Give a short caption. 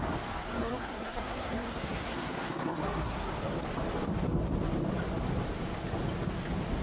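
Torrential rain pouring steadily, with low rolling thunder underneath.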